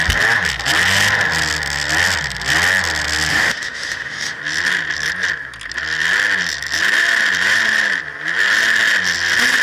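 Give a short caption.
Jetski engine running hard, its pitch rising and falling over the rush of water and spray.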